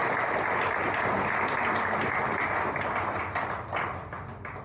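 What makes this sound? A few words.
applause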